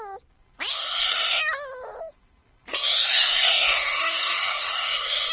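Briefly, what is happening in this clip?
Cats yowling as in a fight: a string of long, drawn-out, wavering yowls with short breaks between them, mixed with a few shorter falling meows.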